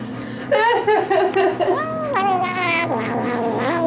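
An 8-week-old kitten squealing while eating treats. A quick run of short squeals starts under a second in, followed by several longer, drawn-out squeals, some sliding down in pitch.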